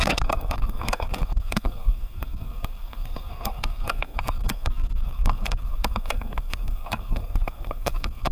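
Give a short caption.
Car driving slowly over a rough gravel mountain track: a steady low rumble with constant rattling and sharp knocks as the body jolts over stones and ruts.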